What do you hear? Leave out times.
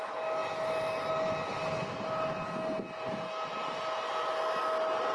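Airbus A320neo jet's turbine whine during pushback by an apron tug.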